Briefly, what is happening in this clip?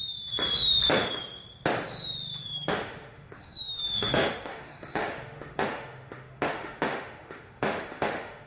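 Fireworks going off in quick succession.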